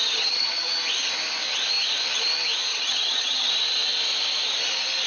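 Syma X5-clone quadcopter's four brushed motors and propellers running at full throttle while held down by hand: a steady high whine over propeller rush, its pitch dipping and recovering several times between about one and three seconds in.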